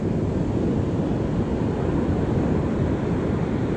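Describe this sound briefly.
Surf breaking and washing up a sandy beach.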